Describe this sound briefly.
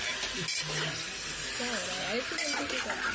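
Slotted metal spatula scraping and clinking against the sides of an aluminium pressure cooker while stirring chicken pieces in hot oil, with a steady sizzle of frying underneath.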